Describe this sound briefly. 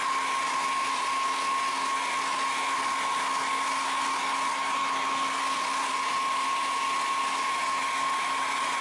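Handheld hair dryer blowing with a steady rushing of air and a constant fan-motor whine.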